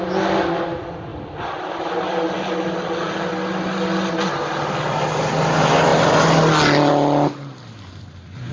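Rally car driven hard along a gravel stage: the engine at high revs with a hiss of gravel under the tyres. It grows louder, is loudest about six and a half seconds in, then drops off suddenly.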